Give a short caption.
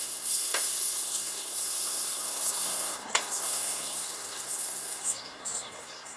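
European robin nestlings begging.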